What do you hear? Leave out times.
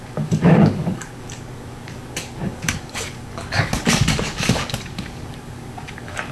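Corgi puppy playing in its water bowl: scattered splashes and knocks of water and bowl.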